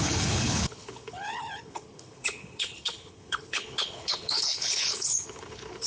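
A loud noisy stretch cuts off about a second in. Then a baby macaque gives one short wavering call, followed by a quick run of sharp, high-pitched squeaks and squeals: the distress cries of an infant being held and handled roughly.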